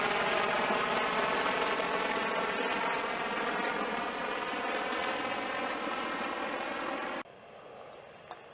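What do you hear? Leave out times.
An aircraft passing overhead.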